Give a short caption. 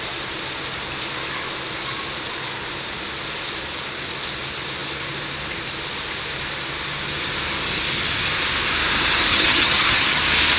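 Heavy rain pouring steadily onto roofs and the balcony in a thunderstorm.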